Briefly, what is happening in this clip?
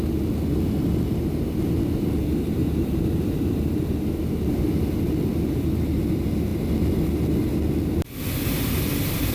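Airliner cabin noise on the descent and landing: a loud, steady low rumble of jet engines and airflow.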